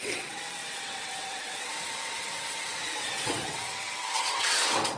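A small electric motor runs steadily with a faint whine. Near the end comes a short, loud burst of noise.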